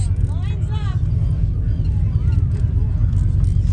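Steady low rumble of a fishing boat's engine, with an excited "yes" and laughter at the start and other voices around.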